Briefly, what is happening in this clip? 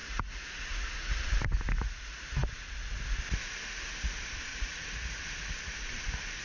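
Waterfall rushing steadily into a canyon pool, close to the camera, with low rumbles and a few sharp knocks from the climber's gear and camera during the rappel.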